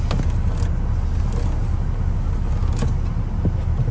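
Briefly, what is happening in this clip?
Steady low rumble inside the Land Rover Defender's cabin with the vehicle running, and a few light clicks as the rear climate-control knobs are handled and pressed.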